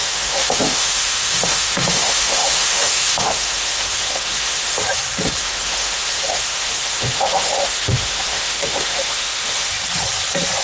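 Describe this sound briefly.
Shredded cabbage, carrot and sliced mushrooms sizzling in a hot pan as they are stir-fried.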